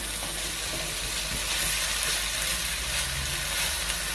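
Cabbage, rice and duck meat sizzling steadily in a deep frying pan while a slotted spatula stirs and scrapes through the mixture.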